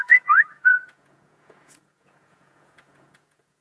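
Smartphone message alert: a quick run of about five short, whistle-like chirps, several rising in pitch, lasting about a second.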